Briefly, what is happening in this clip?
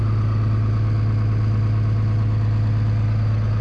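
Heavy farm diesel engines running steadily: a John Deere combine harvesting corn alongside a tractor, heard from the tractor's cab.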